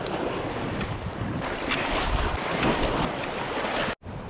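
Wind buffeting the microphone over the wash of sea waves, a steady rush. It breaks off for an instant near the end and comes back quieter.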